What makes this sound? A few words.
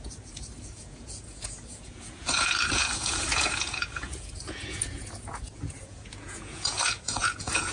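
paper rustling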